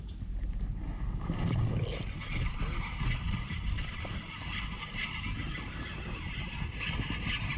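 Spinning fishing reel being handled and cranked as a small lure is worked, with a sharp clack about one and a half seconds in, then scratchy reel and line noise, over a steady low rumble.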